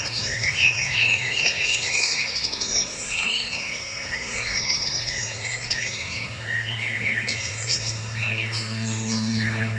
Grauwe Broedersstraat, Diksmuide, Belgium - Birds In The Fields
Recorded onto a Marantz PMD661 with a stereo pair of DPA 4060s